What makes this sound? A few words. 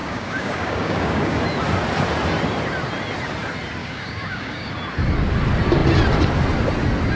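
ocean waves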